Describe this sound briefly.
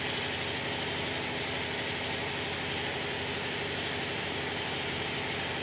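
Compressed-air spray gun hissing steadily as it blasts a diesel fuel filter housing clean, with a few light clicks.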